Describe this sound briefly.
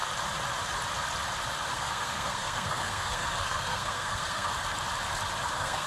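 Water pouring over a small concrete weir.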